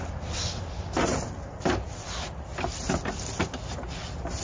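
Irregular knocks and clunks of camping gear being handled and set down while setting up a truck camp, about six in all, the loudest just before two seconds in, over a steady low rumble.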